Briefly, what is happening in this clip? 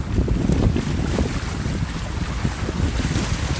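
Strong wind buffeting the microphone in gusts, a loud uneven low rumble, with small sea waves washing over the shore rocks beneath it.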